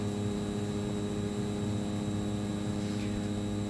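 Steady electrical hum, a constant buzz made of many evenly spaced tones that holds at an even level throughout.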